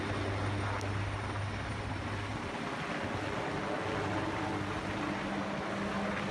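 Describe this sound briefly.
Sikorsky S-58ET cargo helicopter flying overhead with an air conditioning unit slung beneath it on a long line. Its rotor and engine run steadily, with a low hum that swells and fades.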